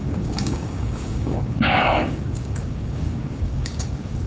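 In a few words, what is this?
brake pad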